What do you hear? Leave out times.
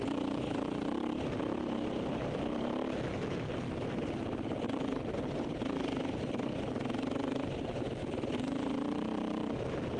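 Off-road motorcycle engine heard from on board.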